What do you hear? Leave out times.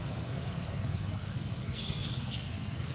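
Insects droning steadily, over a steady low hum.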